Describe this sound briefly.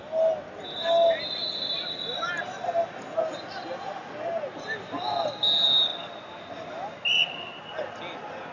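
Wrestling-arena ambience: referees' whistles blow short blasts several times from neighbouring mats over continuous crowd chatter and shouts.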